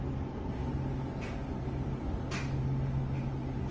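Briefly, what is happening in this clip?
Steady low machine hum with a few faint ticks.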